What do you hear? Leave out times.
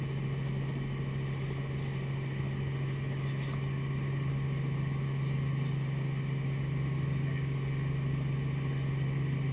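Robinson R44 Raven II helicopter running, its six-cylinder Lycoming engine and main rotor making a steady drone heard from inside the cabin.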